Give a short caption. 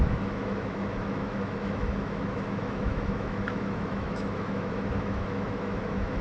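Steady room hum, like a fan or air conditioner running.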